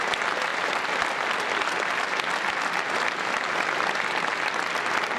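Audience applause: many hands clapping at a steady level throughout.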